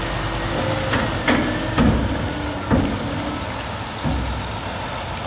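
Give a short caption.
Scania P360 tipper truck's diesel engine running steadily as the truck drives slowly with its hydraulic tipper body coming down.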